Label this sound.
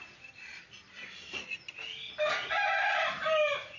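rooster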